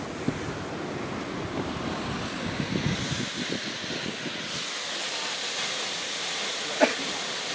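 Steady rushing hiss of a waterfall heard from a distance, growing stronger in the upper range about two and a half seconds in, with a short pitched sound near the end.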